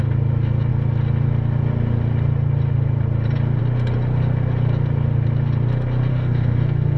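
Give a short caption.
Polaris RZR side-by-side driving on a dirt road, its engine running at a steady speed. Scattered short clicks come through over the engine.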